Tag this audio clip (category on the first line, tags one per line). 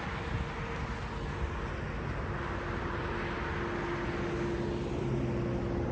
Sound effects > Vehicles
car
highway
road